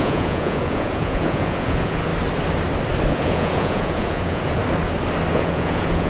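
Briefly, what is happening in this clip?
Rough inlet water and surf rushing and splashing around a powerboat's hull as it runs through breaking waves, with the low steady drone of its engines underneath and wind on the microphone.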